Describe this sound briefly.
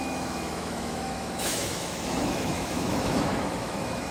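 Osaka Metro 21 series subway train standing at the platform, its equipment giving a steady hum with a thin high tone.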